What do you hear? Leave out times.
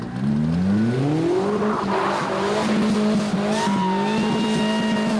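Loud hot-rod and truck engines in a string of short cuts: a supercharged V8 rumbling as it pulls away, vehicles driving past with a falling pitch, and an engine revving up in pitch later on.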